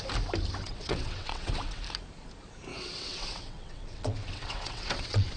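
A baitcasting reel working as a heavy fish pulls against the line, with scattered sharp clicks and knocks, a patch of high buzzing about two and a half seconds in, water lapping at the boat, and low wind rumble on the microphone.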